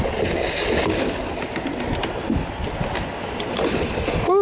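Wind and water noise aboard a small fishing boat, with a few sharp clicks and knocks of handling, and a short vocal sound near the end.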